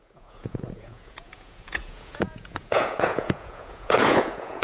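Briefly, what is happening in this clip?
Shotgun shots at driven game birds.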